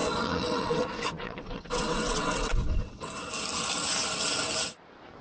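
Cooking at a gas camp stove: the burner's hiss and a pot of water at the boil, with clicks, scrapes and a heavy knock about two and a half seconds in as the pot and spaghetti are handled. The sound stops suddenly about four and a half seconds in.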